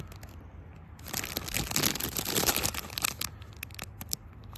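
Clear plastic bag crinkling and rustling as it is handled, with scattered small clicks. It is loudest for about two seconds in the middle.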